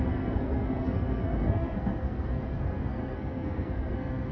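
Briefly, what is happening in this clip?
JR East E231 series 0 commuter train running steadily at speed, heard from inside motor car MoHa E230-18. The wheels rumble evenly on the rails under a steady hum of the traction motors.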